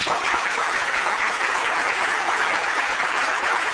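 Audience applause that breaks out all at once and holds steady.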